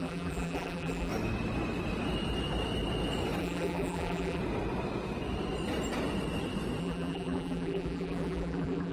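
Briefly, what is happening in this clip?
New York City subway G train pulling out of the station and accelerating past.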